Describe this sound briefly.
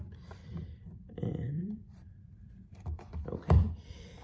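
Small hardcover books being slid out of a cardboard slipcase and set down, with rustling and scraping and two sharp knocks.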